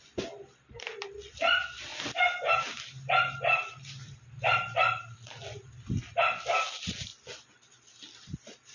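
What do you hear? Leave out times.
A dog barking again and again in runs of short, fairly high-pitched barks, with pauses between the runs. Underneath, plastic wrapping crinkles and crackles as a parcel is cut open by hand.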